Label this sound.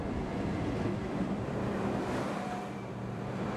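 train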